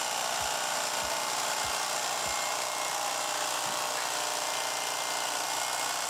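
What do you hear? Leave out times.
Electric bread knife running steadily, its motor buzzing as the serrated blades saw through soft foam.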